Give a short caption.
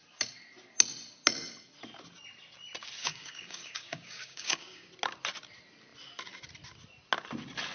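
A small hammer striking a metal rammer rod, packing fill into cardboard firework tubes on a wooden block. It makes sharp, uneven knocks.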